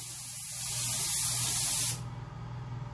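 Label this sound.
spray gun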